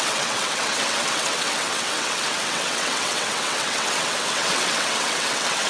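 Rain-swollen creek rushing in flood: a faint, steady hiss of turbulent water.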